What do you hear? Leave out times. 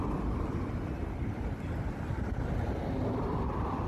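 Road traffic noise.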